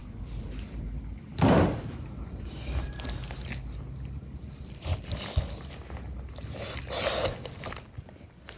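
One sharp thunk on the wooden cutting board about one and a half seconds in, then a knife slicing and scraping through the skin and flesh of a whole raw chicken, with a few light knocks and a short rustle near the end.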